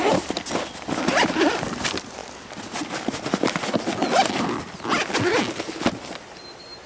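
Zipper on a soft insulated lunch-cooler bag being pulled open in several strokes.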